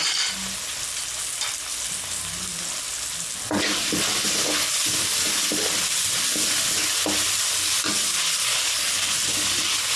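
Chopped garlic and onions sizzling in olive oil in an aluminium wok, sautéing until translucent, with a metal spatula scraping and clicking against the pan as they are stirred. The sizzle grows louder about three and a half seconds in.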